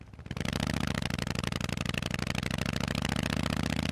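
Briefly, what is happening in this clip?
Harley-Davidson Forty-Eight's air-cooled V-twin running through Vance & Hines exhaust pipes while ridden.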